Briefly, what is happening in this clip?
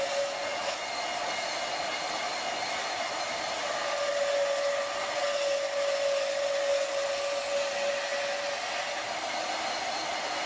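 Power band saw running steadily with a motor whine, its blade cutting a shape out of 10-gauge brass plate.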